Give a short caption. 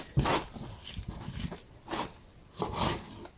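A knife cutting through a raw lamb leg on a cutting board: about half a dozen irregular wet slicing and tearing strokes.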